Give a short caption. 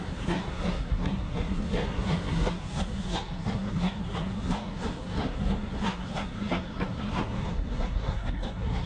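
Exhaust of the Caprotti-valve-gear BR Standard Class 5 4-6-0 steam locomotive No. 73129 working hard as it pulls away: a loud, crisp bark in an even rhythm. For the first part the rumble of the coaches rolling past sits under it.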